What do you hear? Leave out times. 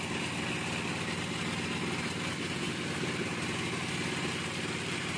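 Band sawmill running steadily: the drone of its power unit with the band saw blade cutting through a hardwood cant.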